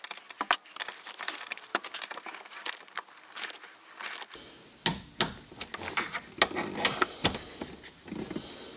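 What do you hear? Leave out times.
Irregular metallic clicks and clinks of a socket and torque wrench tightening the strut top-mount bolts to 25 Nm.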